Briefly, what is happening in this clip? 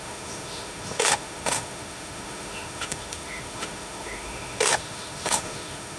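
Single-lens reflex camera shutter firing single shots.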